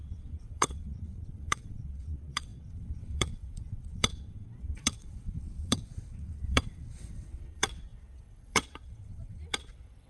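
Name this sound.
digging tool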